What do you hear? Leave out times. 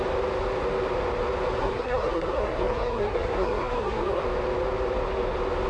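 Steady machinery drone of the Mega Smeralda cruise ferry underway, heard on its open deck: an even rushing noise with two steady hum tones on top.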